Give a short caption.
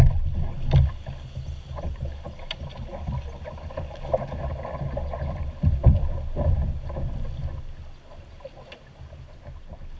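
Canoe being poled through fast floodwater: steady rushing and lapping of the current against the hull.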